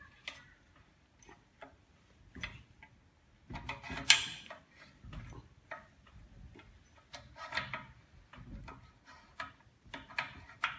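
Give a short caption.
Clamping handles on an LCD-refurbishing autoclave's door being turned and tightened one by one.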